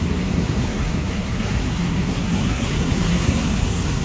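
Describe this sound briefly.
Steady hum of road traffic, with no single vehicle standing out.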